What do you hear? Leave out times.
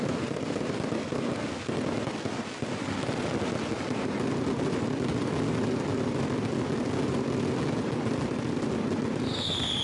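Firework shells and firecrackers bursting in a dense, unbroken barrage of rapid bangs and crackling.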